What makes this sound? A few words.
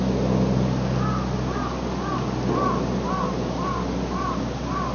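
crow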